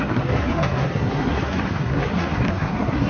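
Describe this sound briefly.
Electric passenger train running along the track, a steady rumble of wheels on rails with scattered irregular clicks, heard from the open carriage window.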